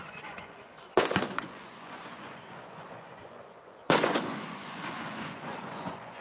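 Homemade aerial firework shells going off. A loud bang comes about half a second in, followed closely by a smaller one. A second loud bang comes about three seconds later and dies away in a long echo.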